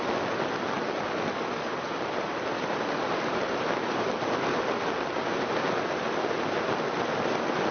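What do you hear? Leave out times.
Heavy rain falling steadily.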